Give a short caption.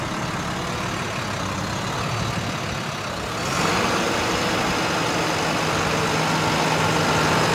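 Diesel engine of an International 4300 bucket truck idling steadily.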